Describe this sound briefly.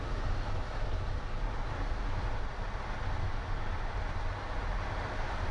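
Running noise of a passenger coach travelling fast, heard from inside the compartment: a steady rumble of wheels on the rails under a broad rushing noise.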